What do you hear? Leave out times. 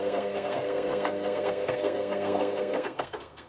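Hotpoint HV5L125 washing machine's motor running with a steady whine and a lot of clicking and rattling.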